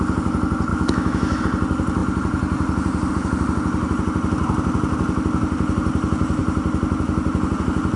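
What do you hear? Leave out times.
Honda CB300's single-cylinder engine idling steadily in slow traffic.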